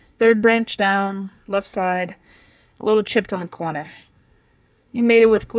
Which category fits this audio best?
Speech > Solo speech